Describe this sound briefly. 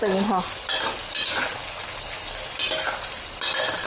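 Diced tofu deep-frying in oil in a metal wok, a steady sizzle, with a metal ladle knocking and scraping against the wok several times as the cubes are stirred. The tofu is just firm on the outside, fried only until set rather than golden and hard.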